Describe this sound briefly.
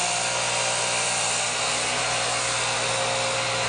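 Gas-powered backpack leaf blower running steadily at high throttle, blowing snow off a pickup truck.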